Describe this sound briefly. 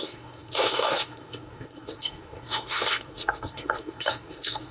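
A person slurping ramen noodles.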